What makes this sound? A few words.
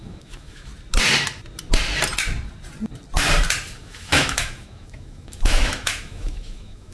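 nail gun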